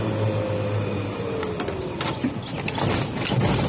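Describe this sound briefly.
Golf cart driving: a steady low hum and a motor whine that falls slowly in pitch as the cart slows.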